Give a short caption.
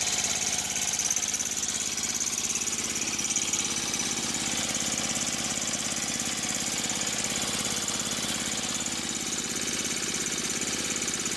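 Small single-cylinder engine of an MTD Yard Machines snowblower running steadily, a couple of minutes into a cold start.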